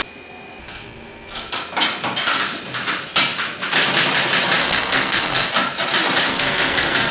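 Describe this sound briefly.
Rapid, continuous clacking of typewriter keys, broken by a few short pauses.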